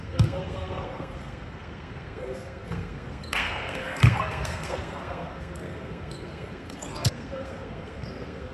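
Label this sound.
basketball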